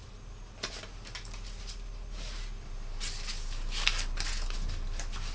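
Paper banknotes being handled and counted on a counter: a scatter of faint, crisp paper rustles and flicks over a low room hum.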